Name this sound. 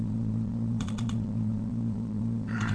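computer mouse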